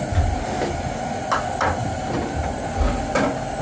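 Three short, sharp knocks: two close together about one and a half seconds in, and one more near the end, over a quiet steady room background.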